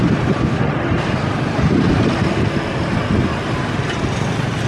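Wind buffeting the microphone over the low, steady rumble of a distant jet airliner's engines as it lines up for its takeoff run.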